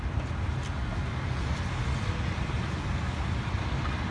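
Steady outdoor background noise: a low rumble with a faint hiss above it.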